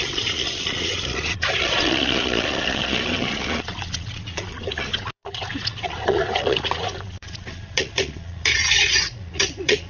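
Water being poured into a large cooking pot, a steady splashing pour for about six seconds. After a brief break, several sharp separate clanks of pots and utensils follow.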